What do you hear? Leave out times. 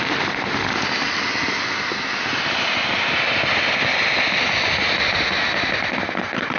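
Air hissing out of an inflatable vinyl air mattress's valve as it is pressed down to deflate, with crackling and crinkling of the vinyl under the hand.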